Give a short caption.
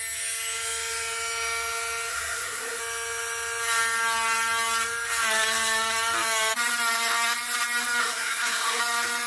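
Cheap Harbor Freight mini rotary tool switched on, running with a steady high whine.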